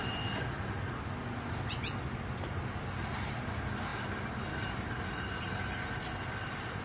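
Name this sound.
finch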